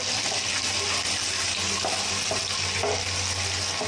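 Boiled eggs sizzling as they fry in hot oil in a nonstick pan, with a wooden spatula stirring them and tapping the pan a few times.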